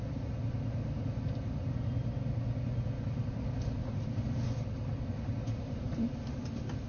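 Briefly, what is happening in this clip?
Vehicle engine and road noise heard from inside the cab while driving: a steady low rumble.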